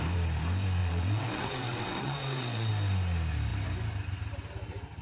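SYM Bonus X motorcycle engine running with the throttle twisted by hand: the revs climb, peak about two seconds in, and fall back, settling toward idle near the end.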